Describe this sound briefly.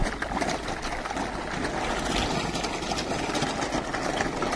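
Water splashing and churning steadily as a dense shoal of fish thrashes at the surface, competing for thrown food.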